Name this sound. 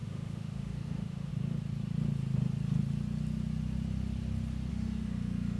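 campfire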